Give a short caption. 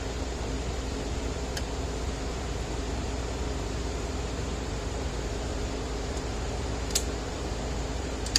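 Steady low workshop hum.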